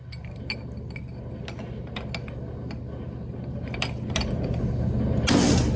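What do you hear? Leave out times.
Hammer blows on a metal rod, driving a U-joint bearing cap out of a drive shaft yoke clamped in a vise. The sharp metallic strikes come in irregular groups, about a dozen in all, over a low steady hum.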